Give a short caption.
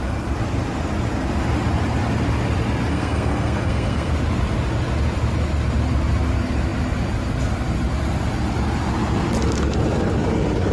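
2016 Ford F-550 Super Duty truck engine idling steadily.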